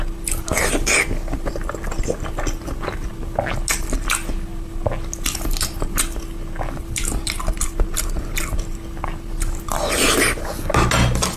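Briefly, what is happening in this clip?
Close-miked chewing and wet mouth sounds of someone eating boiled eggs.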